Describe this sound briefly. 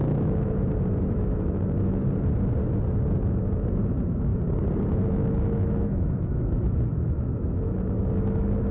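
Yamaha Aerox 155 scooter's single-cylinder engine running through city traffic, its revs rising and falling as it pulls away and eases off.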